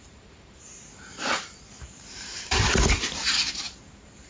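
Handling noise from a foam RC glider being moved and turned over by hand: brief rustling and scraping for about a second past the middle, then a sudden bump near the end.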